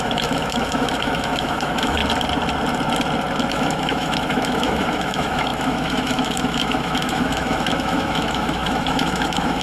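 Underwater ambience picked up by a submerged camera: a steady low hum and hiss, broken by irregular sharp clicks and crackles.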